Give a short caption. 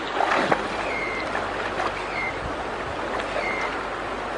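Steady rush of flowing river water over stones.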